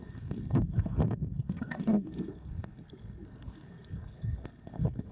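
Muffled underwater sound picked up by a submerged camera: water swishing and sloshing as swimmers move close by, with frequent sharp clicks and knocks.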